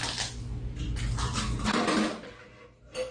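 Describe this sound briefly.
Metal spoon and chopsticks clinking and scraping against bowls and a metal tray while eating, in irregular short clatters with quiet gaps.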